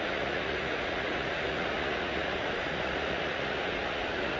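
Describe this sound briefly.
A steady, even hiss with no distinct sounds in it.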